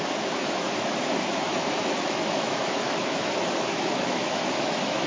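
The Falls of Dochart, a rocky river cascade, rushing steadily.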